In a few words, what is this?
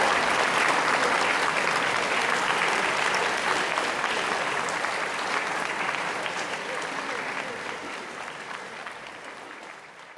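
applause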